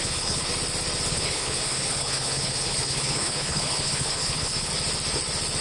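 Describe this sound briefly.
Gravely tractor engine running steadily at idle, warming up after a cold start with the choke just taken off; its speed shifts slightly a few times.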